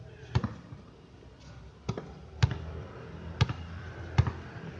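A basketball bouncing on a hard outdoor court: six sharp thuds at uneven intervals, roughly one a second.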